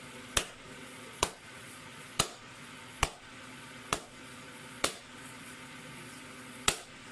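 Single hand claps, about one a second with one longer pause, each triggering a sound-activated crystal ball light to change colour. A faint steady hum runs underneath.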